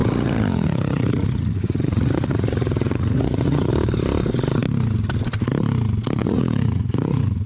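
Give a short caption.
Pit bike's single-cylinder engine running at low speed, its pitch rising and falling over and over as the throttle is worked.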